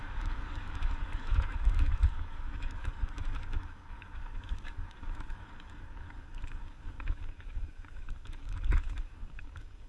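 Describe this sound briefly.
Mountain bike ridden along a dirt singletrack trail, with a low wind rumble on the microphone, tyres rolling over dirt, and frequent clicks and rattles from the bike over bumps.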